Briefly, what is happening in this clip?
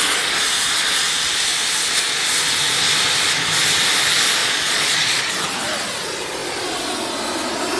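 QCC 4900 Series powder cutting torch cutting through stainless steel and cast iron: a loud, steady hiss of the oxygen jet and flame. Iron powder fed into the flame lets it cut these metals, which a standard torch handles poorly.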